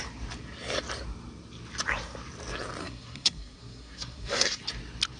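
A person biting into and chewing a slice of fresh watermelon close to the microphone: wet, crisp bites and mouth smacks at irregular intervals.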